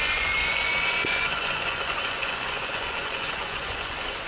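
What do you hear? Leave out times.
Cuttronix CM-10S3 single-phase core drill motor spinning a 200 mm diamond core bit with no load after finishing the cut.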